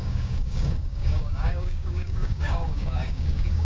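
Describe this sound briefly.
A bus engine and road noise, a heavy low rumble that swells and eases, heard from inside the moving bus. Indistinct passenger voices come and go over it.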